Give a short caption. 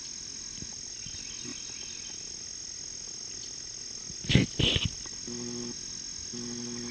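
Steady high-pitched chorus of insects.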